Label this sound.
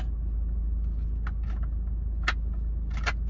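mounting bracket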